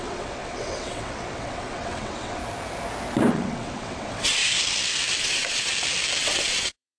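A single knock just past the middle, then compressed air hissing steadily out of a valve on the pressure test chamber as it is let down, stopping abruptly near the end.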